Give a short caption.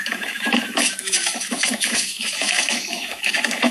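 Silicone spatula stirring sticky, foamy slime in a glass bowl: faint, rapid sticky clicks and crackles.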